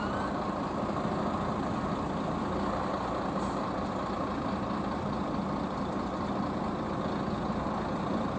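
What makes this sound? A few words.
truck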